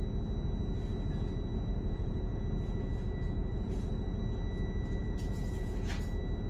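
2009 New Flyer DE41LFR hybrid bus standing at idle: its Cummins ISL diesel runs with a steady low rumble and a steady high whine over it. A brief hiss comes near the end.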